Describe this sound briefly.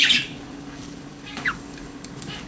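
Budgerigars squawking.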